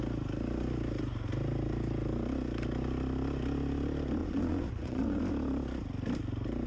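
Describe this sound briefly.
Dirt bike engine running on a rocky single-track trail, its pitch rising and falling as the throttle is rolled on and off, with stones and gravel clicking and clattering under the tyres.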